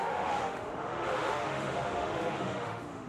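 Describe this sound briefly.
Off-road race buggy's engine revving hard as it climbs a dirt hill, its pitch rising and falling again and again with the throttle.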